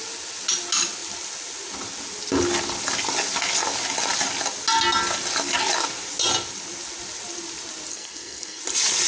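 Stainless steel slotted spoon stirring spices into onions frying in oil in a metal pot: a couple of light clinks, then scraping with several sharp ringing knocks of spoon on pot. About eight and a half seconds in, a steady sizzle of the masala frying in the oil comes up.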